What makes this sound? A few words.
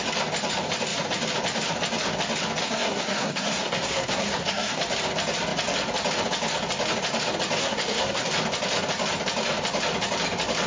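hammering machine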